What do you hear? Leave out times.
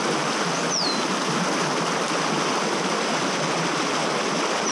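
Small creek rushing steadily over a shallow riffle.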